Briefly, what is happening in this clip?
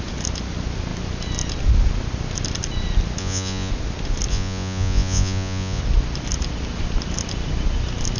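A horse trotting under saddle on a sand arena.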